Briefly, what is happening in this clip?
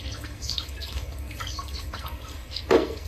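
Dishes being washed by hand in a tub of water: water sloshing and dripping, with bowls and plates clinking against each other.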